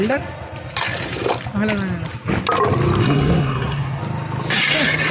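Voices talking over a few sharp clinks and scrapes of a long metal ladle against a large iron karahi as thick gravy is stirred.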